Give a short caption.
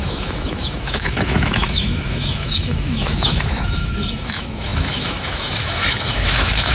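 Leaves and branches of a wild plum tree rustling as the fruit is picked by hand, with scattered light clicks and snaps, over outdoor ambience with small birds chirping.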